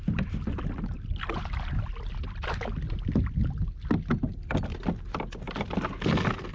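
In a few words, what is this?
water on hull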